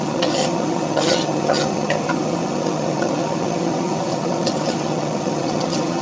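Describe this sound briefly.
Large knife chopping a fish into steaks on a cutting board.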